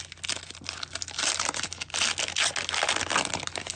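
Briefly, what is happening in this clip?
Hockey card pack wrapper being torn open by hand and crinkled as the cards are pulled out.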